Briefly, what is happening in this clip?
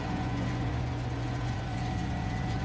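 Tractor engine running steadily under load, driving a round baler through the PTO as it picks up a windrow of grass. A steady whine sits above the engine drone.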